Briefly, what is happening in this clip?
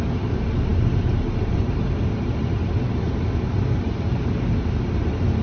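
Low, steady car rumble heard from inside the cabin as the car drives slowly forward.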